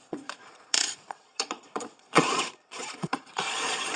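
Erbauer cordless drill-driver backing screws out of a concealed cabinet hinge in several short bursts, the longest near the end, with grating and clicks from the screws turning in the chipboard. The screws have worked loose because the chipboard inside the holes has broken down.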